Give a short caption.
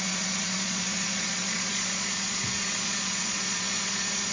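Flex-shaft rotary tool with a small round burr running at a steady speed, grinding into a vulcanized silicone rubber mold.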